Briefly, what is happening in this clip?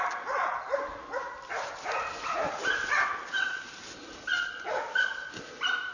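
Several hunting dogs barking and baying without pause in short, overlapping barks around a wild boar that they are holding at bay.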